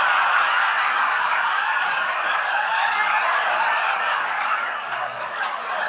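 A large audience laughing together, loud and sustained, slowly easing toward the end.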